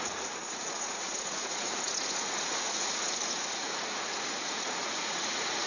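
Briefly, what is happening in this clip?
Okra strips in gram-flour batter deep-frying in hot oil.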